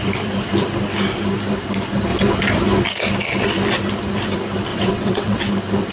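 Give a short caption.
A metal spoon stirring and dripping the spiced water for pani puri in a glass bowl, with scattered small clicks and taps.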